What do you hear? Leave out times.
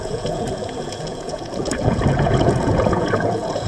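Scuba regulator breathing underwater.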